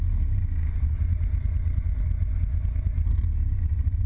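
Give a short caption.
Harley-Davidson Road Glide Custom's V-twin engine running as the motorcycle rides off, heard from a camera mounted on the bike.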